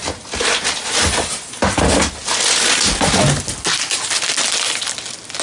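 Paper catalogues and their plastic wrapping rustling and crinkling as they are lifted out of a cardboard box and handled, in uneven rustles that are loudest about two and three seconds in.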